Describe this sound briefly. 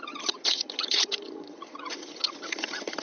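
Gloved hands handling the oily plastic oil-filter housing cap and fitting it back onto the filter housing: short clicks, scrapes and small squeaks of glove and plastic rubbing, over a faint steady hum.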